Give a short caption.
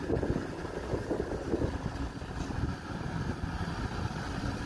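Kobelco SK140 hydraulic excavator's diesel engine running steadily while it digs and loads a dump truck.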